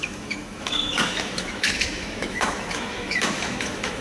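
Badminton rally: sharp racket strikes on the shuttlecock, about one every three-quarters of a second, with short squeaks of shoes on the court floor.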